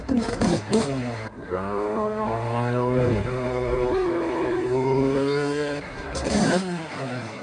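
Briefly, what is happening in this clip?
Suzuki Valenti SM 50 supermotard's small two-stroke engine on the move.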